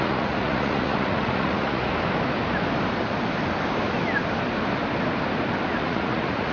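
Steady rush of water pouring over Niagara Falls, heard from a distance as an even, unbroken hiss.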